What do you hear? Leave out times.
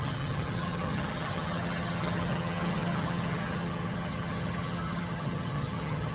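Heavy diesel engine of a pontoon-mounted dredging excavator running steadily with a low drone while it dredges.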